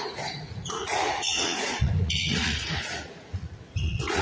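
Squash rally: repeated sharp cracks of the ball off the rackets and walls, with heavier thuds about one and a half and three and a half seconds in and short squeaks of shoes on the wooden court floor near the end.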